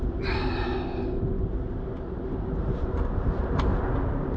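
A steady low background rumble with a faint steady hum running through it, and a short higher-pitched sound about half a second in.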